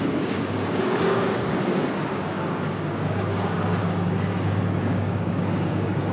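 Street traffic noise with a vehicle engine running steadily under it as a low hum.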